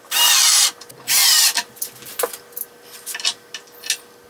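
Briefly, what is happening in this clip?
Cordless drill driving screws into a steel furniture leg bracket, run in short bursts.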